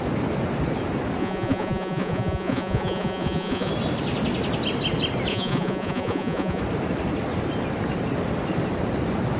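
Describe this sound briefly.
Steady rush of churning water.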